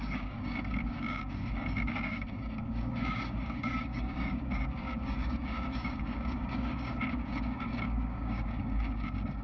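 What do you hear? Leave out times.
Off-road side-by-side's engine running steadily while it drives along a rough trail, with scattered knocks and rattles from the bumpy ground.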